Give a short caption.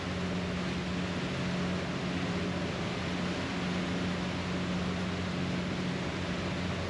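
A harbour ferry's engines running steadily at cruising speed, a constant low hum, over the rushing of the churning propeller wash and wake behind the stern.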